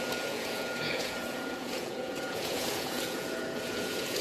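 Gemmy airblown inflatable's YF80 blower fan running steadily as the nylon figure fills with air: an even rush of air with a thin, steady whine over it. The owner finds it an unusual sound for a YF80 blower.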